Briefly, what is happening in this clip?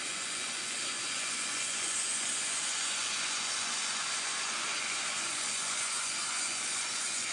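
Rhaetian Railway steam locomotive passing with a steady hiss of steam.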